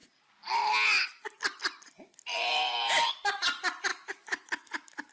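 A person laughing: two longer laughs, then a quick run of short ha-ha bursts, about four or five a second, through the second half.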